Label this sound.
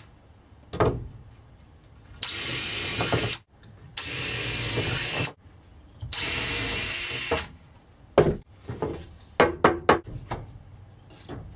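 cordless drill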